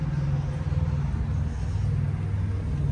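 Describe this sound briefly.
Diesel semi-truck engine idling: a steady low rumble with a slight pulse.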